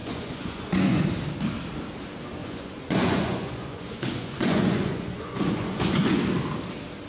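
Bodies hitting tatami mats in aikido breakfalls (ukemi): about five heavy thuds, one to two seconds apart.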